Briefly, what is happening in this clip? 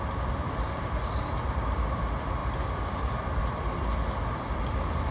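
Steady ride noise inside a VIA Rail passenger coach moving at speed: an even rumble of the train running on the rails.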